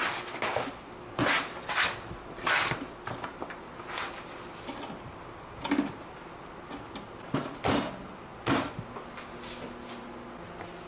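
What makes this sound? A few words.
kitchen utensils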